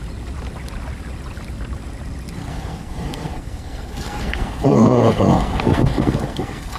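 Steady wind and water noise around a small boat. About four and a half seconds in comes a loud half-second rush of noise, followed by a few sharp knocks.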